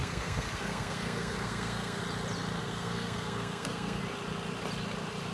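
Open-air ambience: a steady low hum under a light even hiss, with a few faint high chirps.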